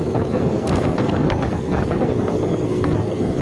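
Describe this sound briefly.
Two-stroke Yamaha RX-series motorcycles running at road speed, their engines and exhaust a steady dense drone, with heavy wind buffeting on the microphone.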